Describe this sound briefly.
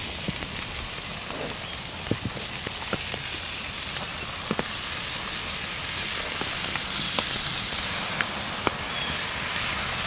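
Chicken hearts frying in a hot cast iron pan over a campfire: a steady sizzle that swells at times, with scattered sharp pops and crackles.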